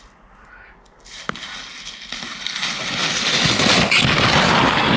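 Small sled sliding down a packed-snow slope, a crackling scrape of snow under its base that grows louder over a few seconds as it comes closer, then stops abruptly near the end. A single knock about one and a half seconds in.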